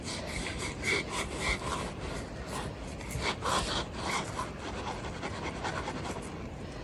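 Rough stones being pressed and twisted into sandy, gritty ground, making faint, irregular scrapes and crunches of grit.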